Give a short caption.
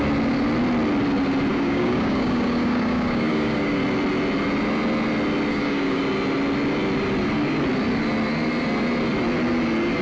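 Small drone's electric motors and propellers whining loudly and continuously, heard close up from its own onboard camera, the pitch rising and falling over and over as the rotor speeds change in flight.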